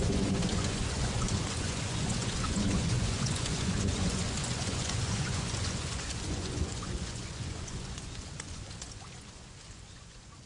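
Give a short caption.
A thunderstorm.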